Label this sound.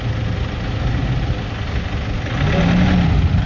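pickup truck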